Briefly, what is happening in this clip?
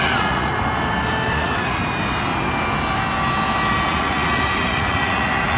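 Small electric RC flying wing's brushless motor (2204 2200kv) and 6x3 propeller whining in flight.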